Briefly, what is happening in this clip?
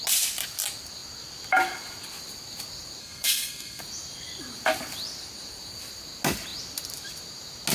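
A blade chopping bamboo.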